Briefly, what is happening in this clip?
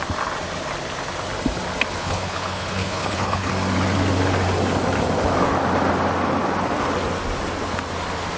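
Steady outdoor traffic noise.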